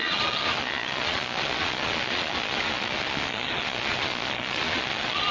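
Steady hiss of steam from a steam locomotive standing at the station platform. Two short, high, level-pitched calls come through it, one at the start and one near the end.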